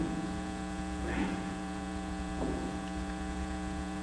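Steady electrical mains hum, low in level, with a couple of faint brief noises near the middle.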